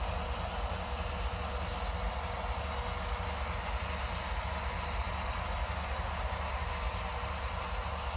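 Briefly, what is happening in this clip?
HO scale model trains running on the track: a steady whirr of small locomotive motors and wheels rolling on the rails, with a low hum underneath.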